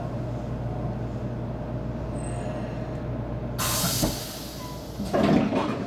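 Steady low hum inside a stopped 300 series Shinkansen car. About three and a half seconds in comes a short, sharp hiss of released compressed air, after which the low hum drops out. Louder, uneven noise follows near the end.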